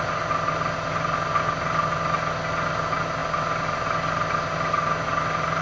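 Milling machine running steadily, a constant motor hum with a steady whine and no change in speed.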